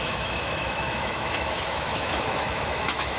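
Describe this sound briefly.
Steady hiss of a high-pressure gas burner heating a wok of frying oil, with a few light metal clicks.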